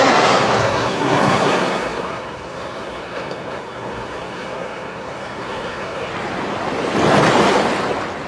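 Small waves washing up on a sandy shoreline, a soft surf hiss that swells about a second in and again near the end, then cuts off abruptly.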